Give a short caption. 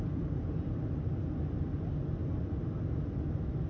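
Steady cabin rumble of a Boeing 767-300ER in flight: engine and airflow noise heard inside the passenger cabin, deep and unbroken.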